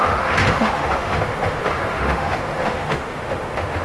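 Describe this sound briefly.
Model Class 33 diesel locomotive and its coaches running along model railway track, with a steady running noise and quick clicks as the wheels cross the rail joints.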